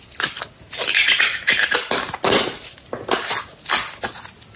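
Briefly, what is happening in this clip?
Plastic clay moulds being handled and soft clay pried out of them: scattered clicks and taps of plastic, with several louder stretches of rustling, tearing handling noise.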